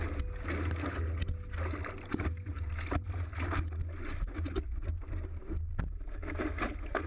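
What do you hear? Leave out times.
Water splashing around a stand-up paddleboard, with many short irregular splashes, over a steady low wind rumble on the camera's microphone.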